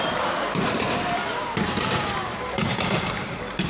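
Fireworks going off: four sharp bangs about a second apart.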